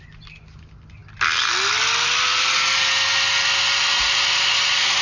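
Corded angle grinder switched on about one and a half seconds in, its motor whine rising as it spins up and then holding steady as it grinds against the steel bumper. It carries a grinding wheel rather than a cut-off wheel, so it wears at the metal instead of cutting through.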